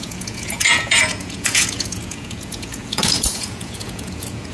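Light metallic clinks of a hand tool against the oil filter cover and its bolts on a Royal Enfield Himalayan engine as the long cover screw is backed out. A few scattered clinks, the loudest cluster about three seconds in.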